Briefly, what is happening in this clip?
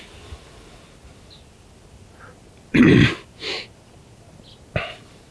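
A man breathing faintly.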